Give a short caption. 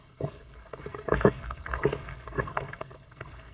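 Kayak paddle working the water: irregular splashes and drips from the blades.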